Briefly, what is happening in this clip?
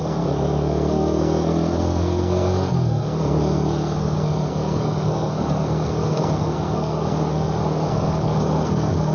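Motorcycle engine running while riding, its pitch rising and falling with the throttle.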